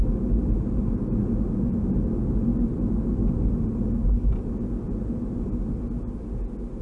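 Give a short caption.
Steady low road and engine rumble of a moving car, heard from inside the cabin, with a few louder low bumps.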